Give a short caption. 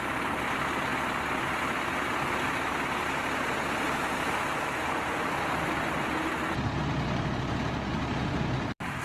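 Engines running steadily: the small gasoline engine of a Holmatro hydraulic rescue-tool power unit and the engines of idling emergency vehicles. The sound changes abruptly a few times.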